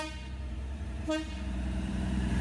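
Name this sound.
train horn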